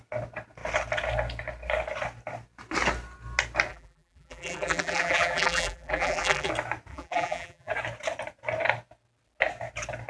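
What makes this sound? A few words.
cat toy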